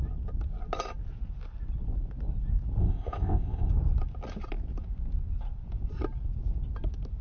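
Metal hive tool scraping and clinking against a tin feeder can as it is pried up out of a wooden bee package, the can stuck where the bees have made it sticky; a few sharp clinks and scrapes, a strong one about half a second in. Wind rumbles on the microphone throughout.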